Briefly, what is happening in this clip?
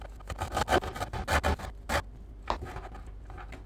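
Chef's knife chopping fresh parsley and dill on a wooden cutting board.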